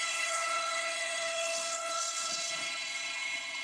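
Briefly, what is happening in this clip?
Small RC model aircraft engine running at high revs: a loud, steady, high-pitched whine.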